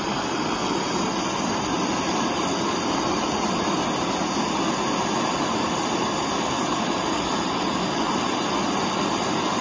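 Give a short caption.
Gas torch flame burning with a steady, even hiss as it heats two thin metal tubes held in a clamp.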